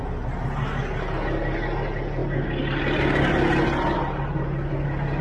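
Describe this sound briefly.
Semi-truck's diesel engine running.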